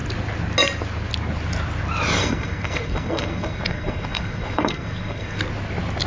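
Close-up eating sounds: a person eating rice and fried dishes by hand, with scattered sharp clicks and crunches of chewing, two louder clicks and a short rustle in between, over a low steady hum.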